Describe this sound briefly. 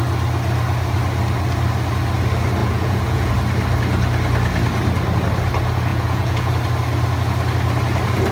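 Whirlpool 7LSR8244FQ1 top-load washing machine in its spin cycle, basket and agitator turning together: a steady low motor hum with the whir of the spinning tub.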